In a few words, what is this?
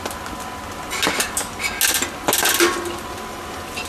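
oven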